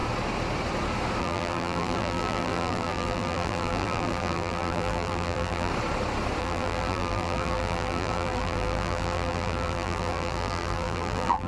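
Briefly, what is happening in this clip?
Cessna 150's Continental O-200 four-cylinder engine running at idle power, with propeller and steady wind rush on the outside microphone, through the landing and rollout. A single sharp knock comes a little before the midpoint, and after it the high hiss is weaker.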